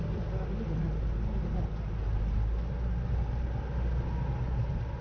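Motorboat engine running steadily, a low drone under a hiss of wind and water noise.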